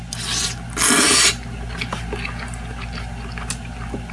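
A mouthful of spaghetti slurped in from the fork: a faint slurp just under a second in, then a louder one about a second in, followed by quiet chewing with faint clicks.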